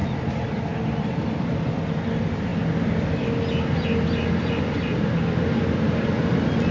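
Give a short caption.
Steady rumble of nearby road vehicles and engines.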